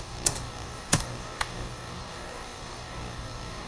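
A few computer keyboard keystrokes, about four sharp clicks in the first second and a half, then only a steady electrical hum.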